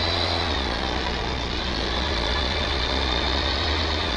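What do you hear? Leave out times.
Old forklift's engine running as it is driven and worked, its high whine rising and falling in pitch several times over a steady low hum.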